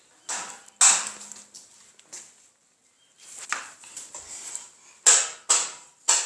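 A series of sharp, irregular knocks and crunches, about seven in all, each dying away quickly, with three loud ones in quick succession near the end: hard objects being handled and struck.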